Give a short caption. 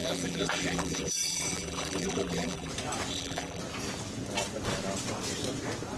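Steel tyre levers clinking and ringing against the metal rim of a spoked motorcycle wheel as a knobby tyre is levered off.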